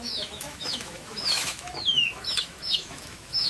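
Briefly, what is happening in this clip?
Chicks peeping constantly.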